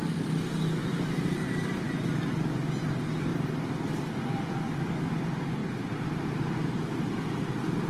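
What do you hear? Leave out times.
Steady, even background rumble with no distinct events.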